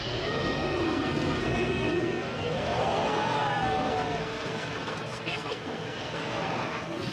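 Garbage truck engine running as the truck pulls away, its pitch rising and then falling around the middle, with a couple of knocks near the start.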